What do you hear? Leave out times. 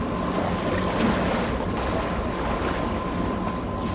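Wind buffeting the microphone in irregular gusts over waterside noise, with a steady low engine hum from a vessel underneath.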